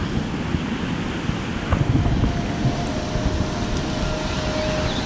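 Wind buffeting the microphone over ocean surf surging and washing across a rock ledge, a steady rushing noise with a heavy low rumble.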